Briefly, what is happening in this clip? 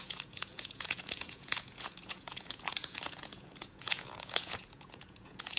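Clear cellophane overwrap on a perfume box being picked at, torn open and peeled off: irregular crinkling and crackling.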